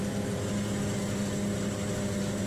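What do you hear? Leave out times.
Heavy diesel farm machinery at a maize silage harvest running steadily at constant speed, a continuous engine hum with no change in pitch.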